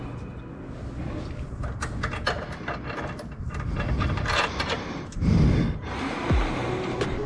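Irregular metallic clinks and knocks of tools and parts being handled, with a heavier thud about five seconds in.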